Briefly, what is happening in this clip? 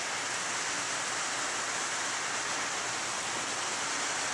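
Heavy rain pouring down in a steady hiss. It changes abruptly to light rain and dripping water, a patter of many small irregular taps and drips as the downpour eases.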